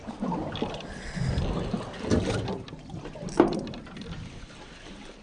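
Spinning reel being cranked to wind in a hooked snapper, with wind buffeting the microphone and a few knocks from handling the rod, the loudest a little under three and a half seconds in.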